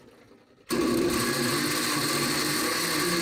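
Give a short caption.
Countertop blender with a glass jug: a few knocks as the jug and lid are handled.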